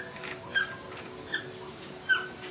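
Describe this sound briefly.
Steady high-pitched insect drone, with a baby macaque giving short, high squeaks and cries while it is massaged.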